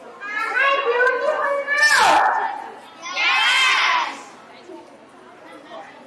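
A young child's voice through a microphone and loudspeaker, in three short phrases, the loudest about two seconds in with a sharp pop on the microphone.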